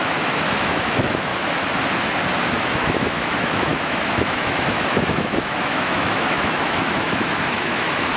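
Öxarárfoss waterfall crashing onto rocks and rushing down a boulder-filled stream, a loud, steady roar of water.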